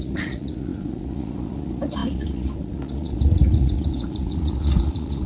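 A rapid, even run of high chirps from a small animal, about eight a second, heard at the start and again for about two seconds midway, over a low rumble that grows louder about three seconds in.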